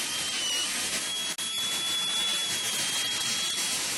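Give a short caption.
High-speed dental handpiece whining as its bur cuts a central incisor in a crown preparation.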